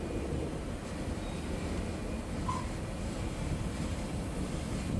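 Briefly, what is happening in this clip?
Freight train's tank cars and covered hopper cars rolling past, steel wheels clattering over the rails in a steady rumble.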